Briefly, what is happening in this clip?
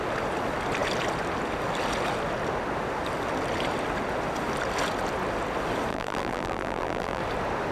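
Legs in waders pushing and splashing through thigh-deep river water, a scatter of short sloshes, over the steady rush of the flowing river.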